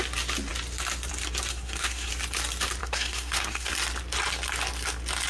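Crinkling and rustling of a small sealed packet being handled and turned over in the hands, a run of irregular crackles.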